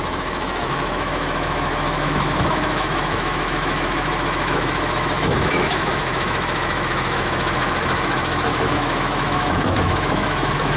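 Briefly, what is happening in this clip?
Side-loader garbage truck's diesel engine running steadily while it empties kerbside bins.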